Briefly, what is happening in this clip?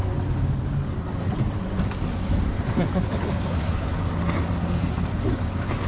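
Small boat's outboard motor running steadily under way, a constant low drone, with water rushing past the hull and wind buffeting the microphone.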